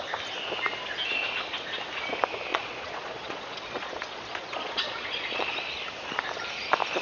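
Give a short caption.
Outdoor lakeside ambience: many small birds chirping, calling and trilling over a soft steady background, with scattered short clicks.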